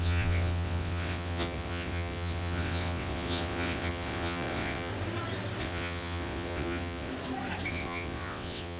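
Small birds chirping again and again, quick high chirps falling in pitch, over a low steady hum that is loudest about half a second in and fades out near the end.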